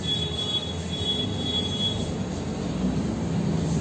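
Chalk squeaking on a blackboard while writing: a thin, high-pitched squeal that lasts about two seconds, over low room hum.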